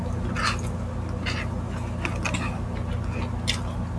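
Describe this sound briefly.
Close-up eating sounds: chewing and wet mouth smacks, with fingers pressing rice and saucy stewed meat, scattered irregular clicks over a steady low hum.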